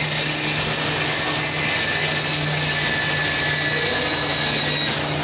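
An electric motor runs steadily: a low hum under a high whine that sags slightly in pitch and drops out for a moment near the end.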